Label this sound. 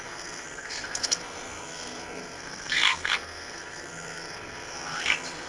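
bird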